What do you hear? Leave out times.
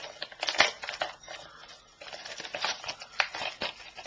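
Yellow padded mailer envelope being worked open by hand.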